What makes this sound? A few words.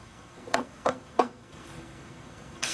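cordless drill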